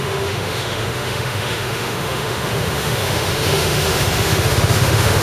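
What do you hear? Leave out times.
Road traffic: car and motorbike engines running steadily.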